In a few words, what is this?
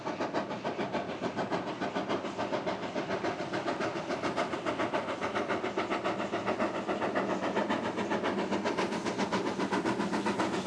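steam locomotive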